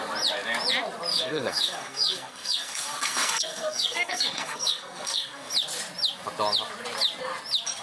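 A bird calling in a steady run of short, high, falling chirps, about two to three a second, with people talking in the background.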